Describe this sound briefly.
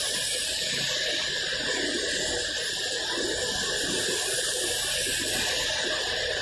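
Heavy rain falling steadily, a constant even hiss, with car tyres swishing on the wet road.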